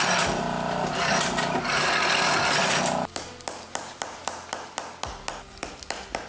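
A leather roller machine runs steadily with a low hum. About three seconds in, it gives way to a hammer tapping welted glove leather pieces flat on a bench, about three sharp blows a second.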